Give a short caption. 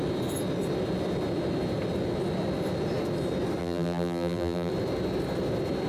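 Cabin noise inside an Embraer E195 airliner taxiing, its General Electric CF34-10E turbofans at low taxi thrust: a steady, even rumble with a thin high whine held over it.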